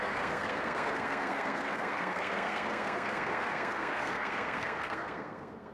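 Audience applauding, steady and then dying away about five and a half seconds in.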